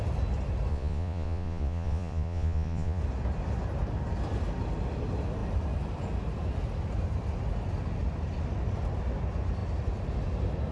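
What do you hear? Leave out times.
Diesel freight train running with a steady low rumble.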